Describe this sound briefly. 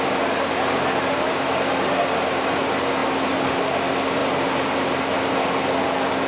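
Steady background din of a crowded event venue: many distant voices murmuring over a constant low hum.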